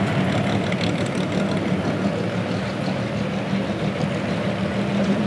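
Truck engine droning steadily under a constant hiss of blowing snow and wind.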